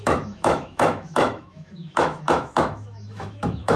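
Claw hammer nailing into timber stud framing: a run of sharp blows about three a second, a short pause a little before halfway, then another run of blows.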